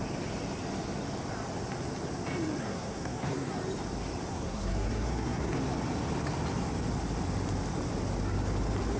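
Steady outdoor background noise with a low rumble that grows a little stronger partway through, and faint distant voices.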